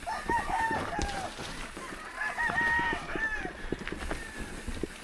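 Roosters crowing: two long arching crows, one early and one about halfway through, over a steady low clatter from the bike riding on the rough trail.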